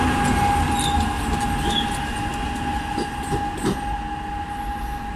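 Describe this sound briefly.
Electric multiple unit moving through the station with a steady high whine over a rumble.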